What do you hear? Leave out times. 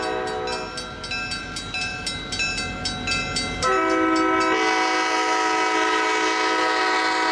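Nickel Plate Road 765's steam whistle blowing two long chime blasts for a grade crossing.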